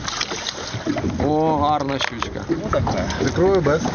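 Brief, indistinct men's voices on a small fishing boat out on the water, with a few short knocks and clicks from gear being handled in the boat.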